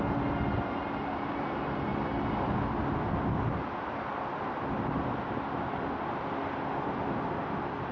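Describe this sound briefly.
Road traffic passing.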